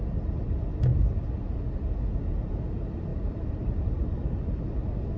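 Steady low rumble of a car driving, engine and road noise heard from inside the cabin, with one brief short sound about a second in.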